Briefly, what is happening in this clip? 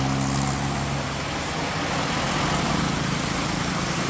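Coach bus engine running under load as the bus takes a sharp U-shaped bend at low speed.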